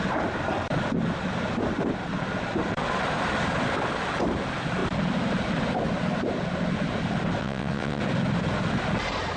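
Steady machine-like running noise, with scattered short knocks as wooden stair treads are pressed down by hand and stepped on.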